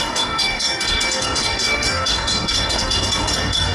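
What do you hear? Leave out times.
Railroad crossing warning bell ringing rapidly and continuously. Over it, the horn of the approaching train's lead locomotive, NVRR 52 (a 65-ton locomotive), sounds four blasts for the crossing, getting louder, with the last two long and nearly back to back.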